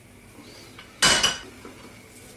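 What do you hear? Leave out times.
A frying pan and plate handled on a gas hob while a tortilla de patatas is turned out onto the plate: a few faint knocks and scrapes.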